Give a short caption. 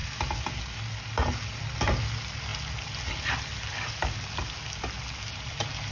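Elephant yam strips frying in oil in a metal kadai, sizzling steadily, while a slotted metal spatula stirs them with irregular sharp clinks and scrapes against the pan.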